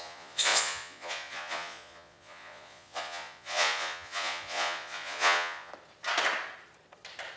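Thin cardboard tray scraping and rustling in a run of short scuffs as a puppy noses and pushes at it.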